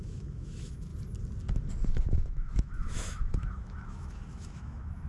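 A crow cawing a few short times about two and a half seconds in, over low rumbling noise and scattered clicks.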